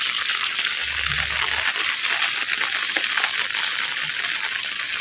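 Steady hiss of rain falling on wet pavement.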